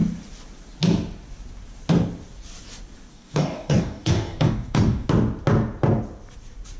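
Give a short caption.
Rubber mallet tapping laminate stair flooring into place: a few separate knocks.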